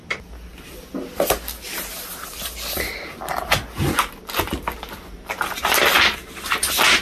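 Paper handling: a spiral-bound report picked up and its pages turned, with scattered soft clicks and rustles and a sharper rustle near the end.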